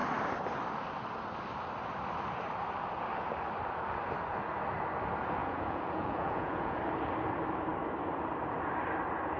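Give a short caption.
Boeing 737 MAX's CFM LEAP-1B turbofan engines on final approach, a loud, steady jet rumble and whine.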